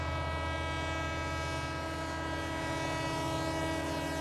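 A steady, sustained drone: one chord, its pitch unchanging, over a low rumble.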